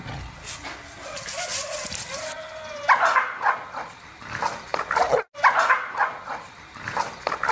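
A dog barking and snarling in quick, loud bursts, an aggressive attack reaction. The bursts start about three seconds in after a quieter stretch, with a brief break in the middle.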